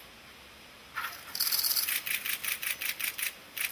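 Still-camera shutters clicking in a rapid run, several clicks a second, starting about a second in, with a last click near the end.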